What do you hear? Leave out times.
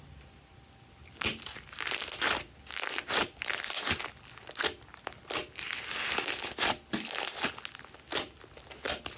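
Hands kneading and stretching soft glossy slime, making runs of sharp sticky clicks, crackles and pops, with two short pauses between handfuls.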